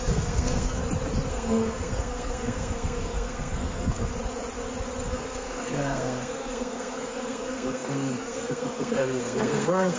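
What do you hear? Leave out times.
Honeybees buzzing in a steady hum around an open hive, with single bees flying close past and their pitch sliding up and down. Scattered wooden knocks as hive frames are handled.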